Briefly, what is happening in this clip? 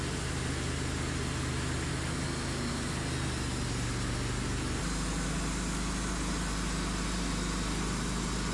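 Wood-Mizer LT15 Wide bandsaw mill running, its 4-degree band blade cutting through an ash log.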